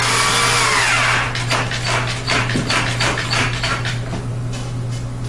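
A scrape with a rising-then-falling pitch, then a run of irregular clicks and rattles, as of furniture parts or hardware being handled.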